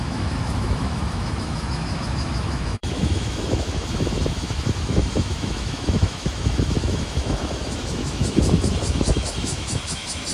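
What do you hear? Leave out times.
Steady city traffic: vehicles running on the road and the elevated expressway.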